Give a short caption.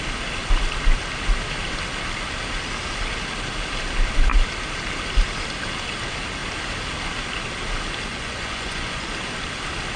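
Steady rush of flowing river water.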